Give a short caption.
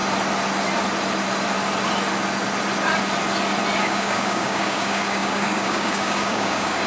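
Cummins 5.9 straight-six turbo-diesel of a school bus running steadily at highway speed, heard from inside the cabin as an even drone with road noise.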